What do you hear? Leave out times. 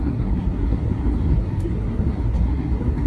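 Steady low rumble of engine and airflow noise inside the cabin of an Airbus A320 descending on approach to land, with a faint steady whine above it.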